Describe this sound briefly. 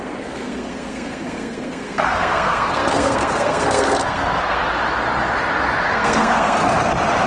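Stunt scooter's wheels rolling over asphalt.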